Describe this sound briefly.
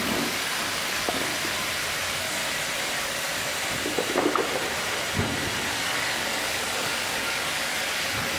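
FİMAKSAN Fi.120 tandem band saw line running, its blades cutting a log while roller conveyors carry the wood, as a loud steady hiss of machinery.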